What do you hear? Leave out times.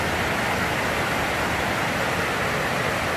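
Heavy rain pouring down on a plastic greenhouse roof, a steady, dense hiss with no letup.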